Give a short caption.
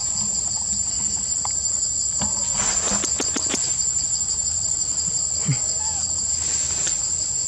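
Steady, high-pitched drone of forest insects, an unbroken two-toned whine.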